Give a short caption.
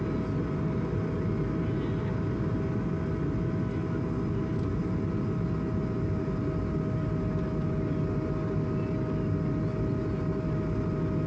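Cabin noise inside an Airbus A220-300 in flight: its Pratt & Whitney PW1500G geared turbofans and the airflow make a constant low rumble, with a steady two-note hum held over it.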